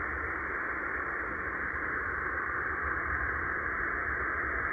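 Shortwave band noise from a Choyong LC90 radio's speaker in upper sideband on the 20-metre amateur band: a steady hiss, dulled by the narrow 2.2 kHz sideband filter, with no station audible on the frequency.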